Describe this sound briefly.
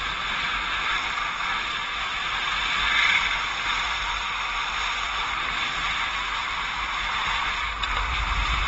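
Airflow rushing over the camera in paraglider flight.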